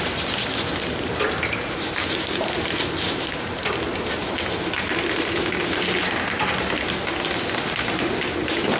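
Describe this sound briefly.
Stain brush dabbing and scrubbing wet stain onto precast concrete panels: faint, repeated scratchy brushing strokes.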